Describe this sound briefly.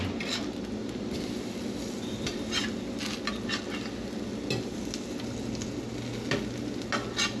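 Food sizzling in a frying pan on an electric cooktop, with scattered clicks of a utensil stirring against the pan.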